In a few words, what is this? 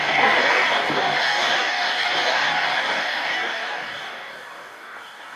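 steam train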